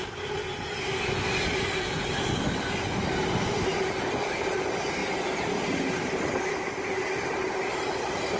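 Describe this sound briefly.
A long container freight train's wagons rolling past on the main line, a continuous rumble and clatter of steel wheels on rail with a steady tone running through it.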